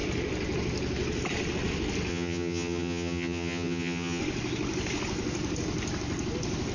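Water dripping and pattering from a raised twine lift net into the pond below: scattered sharp drips, a couple standing out about one and a half and four and a half seconds in, over a steady low rumble.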